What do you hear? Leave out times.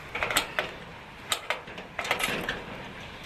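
Irregular metallic clicking and scraping of a key being worked into the lock at the foot of a rolling steel shop shutter, in small clusters of clicks.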